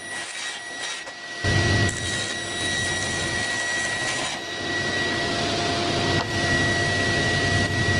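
Table saw running with a steady high whine, ripping a sheet of thin hardwood plywood from about a second in, its overhead dust extraction running; the sound stops abruptly near the end, leaving a quieter hum.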